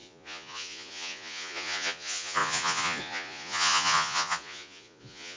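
Metal flex purse-frame springs clinking against each other as they are handled, in scattered light clicks, with plastic packaging crinkling now and then.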